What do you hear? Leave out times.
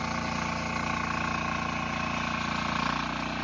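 Husqvarna TF 544 power weeder's single-cylinder air-cooled diesel engine running steadily under load while its tines churn through soil.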